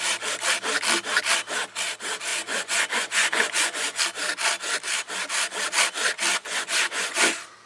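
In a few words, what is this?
hand saw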